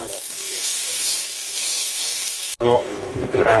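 A steady high hiss lasting about two and a half seconds, cut off abruptly, followed by a voice and laughter.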